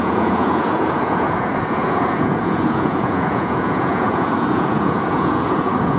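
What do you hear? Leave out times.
Two trains running past on the main line. First a Great Western Class 800-series IET with its steady rumble of wheels on rail.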